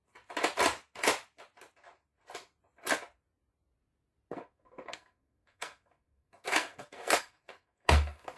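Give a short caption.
Zuru X-Shot Regenerator toy foam-dart blaster being worked by hand, with repeated sharp plastic clacks and snaps coming in small clusters.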